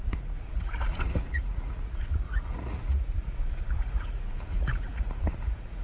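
Shallow river water splashing and sloshing in scattered strokes as someone moves an object through it, with a few small clicks among the splashes.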